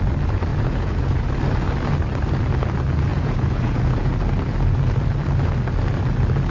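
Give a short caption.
Heavy rain on a car's roof and windshield heard from inside the moving car, over a steady low engine and road rumble.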